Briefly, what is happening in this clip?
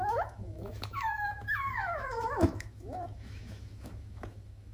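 Dachshund whimpering.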